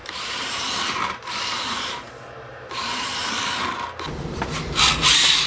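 GPToys S918 Drift Shark mini RC car's 130-size brushed electric motor and four-wheel-drive drivetrain whirring in short bursts of throttle as the car drifts over low-pile carpet. Near the end a louder, fuller noise takes over.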